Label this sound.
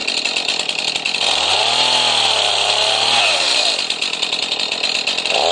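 chainsaw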